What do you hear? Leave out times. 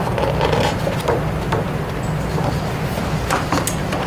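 Stiff picture-book pages being handled as a fold-out page is opened out.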